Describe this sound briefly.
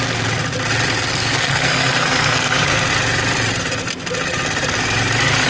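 Longarm quilting machine stitching, its motor and needle running steadily.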